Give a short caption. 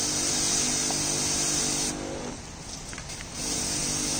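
Pressure washer running, its high-pressure water jet hissing against a sailboat's hull as it washes a light slime layer off the painted bottom, over a steady motor hum.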